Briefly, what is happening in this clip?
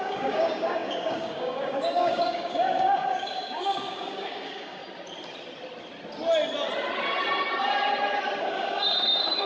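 Indoor basketball game with the ball bouncing on the court and players and onlookers shouting and talking, echoing in a large hall.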